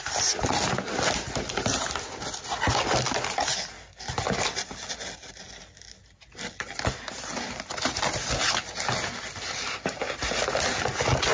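Cardboard box and paper and tissue packaging being handled as makeup items are taken out: irregular rustling and scraping with sharp clicks and taps, broken by short pauses and dying down near the end.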